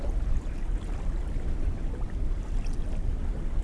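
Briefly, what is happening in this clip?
Wind buffeting the microphone on an open boat at sea, a steady low rumble, with a few short clicks and rustles from handling fishing line and tackle.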